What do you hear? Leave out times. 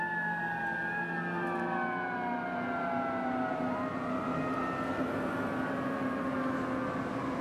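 Fire engine's sirens wailing, several tones sweeping slowly up and down and crossing one another as the engine drives off.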